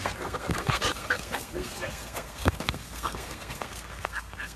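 Australian Shepherd puppies, five weeks old, panting close by in short, irregular breaths, with a single sharp click a little over halfway through.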